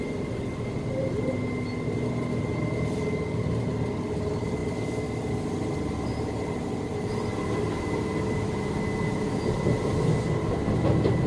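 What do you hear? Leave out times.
Tokyu 8500 series electric train running.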